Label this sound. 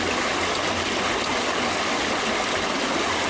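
stream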